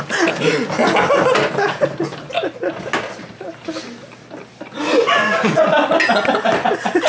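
Several people laughing and chuckling, quieter about three and a half seconds in, then picking up again.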